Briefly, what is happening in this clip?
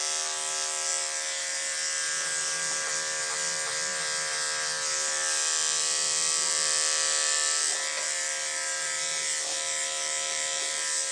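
Andis 5-speed electric dog clipper with a 7 blade running steadily as it clips through a dog's coat.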